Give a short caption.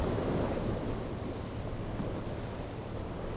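Breaking surf and gusts of wind buffeting the microphone, swelling louder several times, with the low hum of boat outboard engines running through rough water underneath.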